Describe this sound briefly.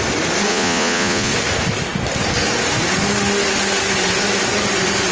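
Madin T133 blender running on its blend mode, crushing ice and liquid into a yogurt smoothie.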